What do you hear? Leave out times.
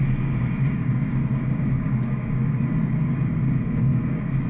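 Car engine and road noise inside the cabin at highway speed, a steady low drone.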